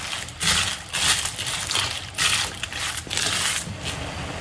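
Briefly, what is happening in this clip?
Telline (wedge clam) shells clattering and clinking against an aluminium pan and each other as spaghetti is stirred through them in a sizzling sauce.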